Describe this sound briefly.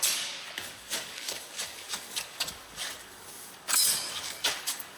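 Airsoft rifle shots and footsteps.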